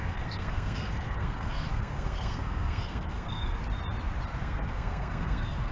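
Steady wind noise on the microphone, with short, high bird calls scattered through it.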